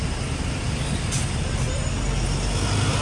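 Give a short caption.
City street traffic.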